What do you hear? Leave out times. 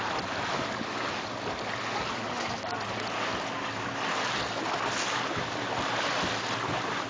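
Boat under way: a steady engine hum under water rushing and splashing along the hull, with wind buffeting the microphone.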